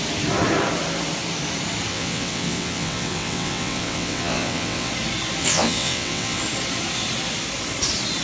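Toilet paper packaging machine running: a steady mechanical hiss and rattle, with a sharp clack about six seconds in and short bursts of air hiss near the end.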